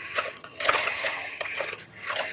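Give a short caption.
2x2x2 Rubik's cube being scrambled.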